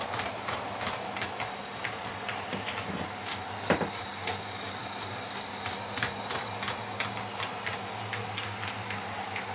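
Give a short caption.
Model train running on the layout: a steady electric motor hum with wheels clicking over the rail joints, the clicks coming in quick runs with a few sharper ones.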